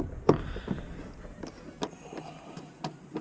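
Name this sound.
screwdriver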